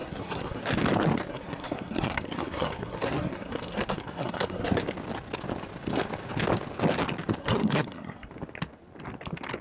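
Irregular crackling, crunching knocks from a badly placed in-car microphone, with no steady engine note coming through, easing off a little near the end.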